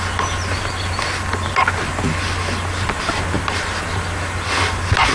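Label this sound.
knock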